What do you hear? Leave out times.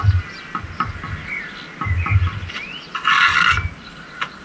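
Steel brick trowel scraping mortar on bricks in short strokes.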